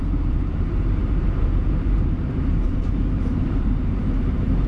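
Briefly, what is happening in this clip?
Motorboat engine running steadily under way, heard inside the wheelhouse, mixed with the rush of storm waves and spray against the hull and windscreen, with a few faint splashes of spray hitting the glass.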